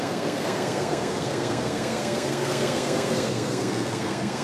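Street stock race cars' engines running flat out around a dirt oval track, several cars at once blending into a loud, steady engine noise.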